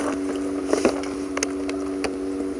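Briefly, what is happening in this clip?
Steady, even hum of a bass boat's motor, with scattered knocks and clicks on the boat.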